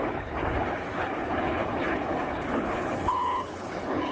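Steady jet roar from a formation of Red Arrows BAE Hawk T1 jets, each powered by a single Adour turbofan, flying past trailing display smoke. Two brief steady whistle-like tones sound near the end.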